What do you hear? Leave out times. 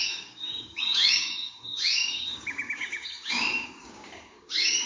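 Canaries calling and singing.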